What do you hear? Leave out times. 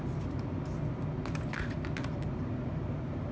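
Tarot cards being handled: scattered light clicks and taps of the cards.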